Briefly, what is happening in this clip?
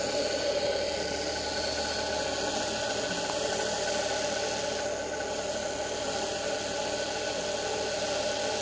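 A 1 HP, 220 V universal washing-machine motor running at high speed on a 12 V DC battery: a steady motor whine of several even tones, holding constant throughout.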